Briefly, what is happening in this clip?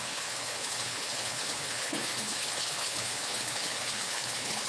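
Tuna and mushrooms sizzling as they sauté in a frying pan, a steady hiss.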